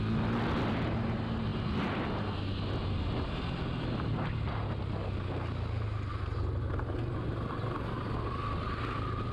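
Motorcycle engine running steadily at cruising speed, with wind rushing over the microphone while riding.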